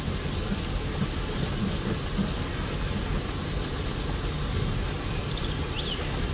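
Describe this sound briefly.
Steady low rumble of a vehicle moving slowly along a sandy dirt road, heard from inside the cab.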